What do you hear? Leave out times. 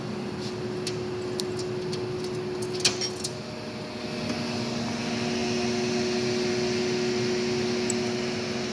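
Powered-on HAAS TM-1P vertical machining center humming steadily with one steady tone.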